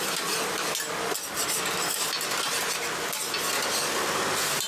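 A Taiwanese egg pancake (dan bing) sizzling in oil on a flat steel griddle. Over the sizzle come irregular sharp clicks and scrapes of a metal spatula and tongs against the griddle.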